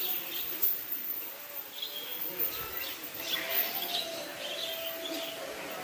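Birds chirping, in short scattered calls.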